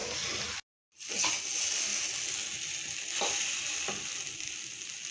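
Chowmein noodles sizzling in a large metal wok while a flat metal spatula stirs and tosses them, with a few short scrapes of the spatula against the pan. The sound drops out for a moment about a second in.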